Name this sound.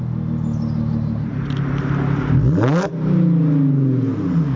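car exhaust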